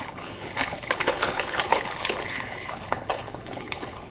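Ice cubes clicking and rattling against a clear plastic cup of iced latte as the drink is stirred with a straw, in many short, irregular ticks.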